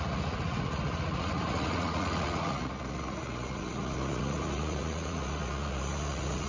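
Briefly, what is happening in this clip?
Rima RS31G bandsaw mill's Kohler gasoline engine running steadily while the band blade cuts a 2-inch slab off a maple log.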